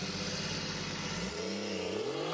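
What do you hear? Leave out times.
Off-road trial vehicle's engine pulling with a steady, labouring note as it works over a tree stump in mud.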